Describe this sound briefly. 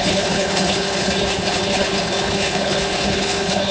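Stepper motors of a CNC hot-wire foam cutter driving the X and Y axes through a cut, a steady whine of several tones that shifts pitch a few times as the moves change.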